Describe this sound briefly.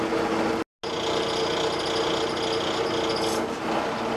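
Metal lathe running with a steady hum of motor and gearing while its carbide tool cuts a 12L14 steel workpiece.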